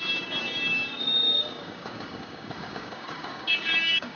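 A vehicle horn honks twice over a steady street hubbub: a longer honk of about a second and a half at the start, and a short one of about half a second near the end.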